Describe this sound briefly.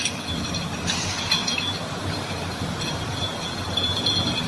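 Bottle washing machine's chain conveyor running with a steady mechanical hum.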